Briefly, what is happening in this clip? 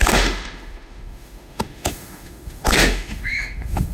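Handheld roman candles firing.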